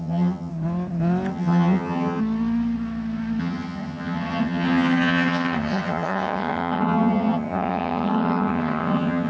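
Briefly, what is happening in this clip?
Toyota Celica RA40 rally car driven hard.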